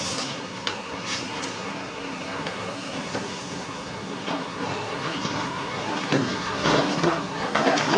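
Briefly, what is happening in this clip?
Caterpillar 336E excavator working on railway track demolition: a steady machine background under irregular bursts of metal scraping and clanking.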